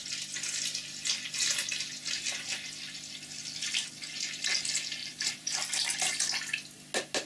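Cillit Bang acid cleaner being poured into a plastic tub over a rusty axe head, splashing and foaming as the level rises. A few short sharp sounds near the end, then the pouring stops.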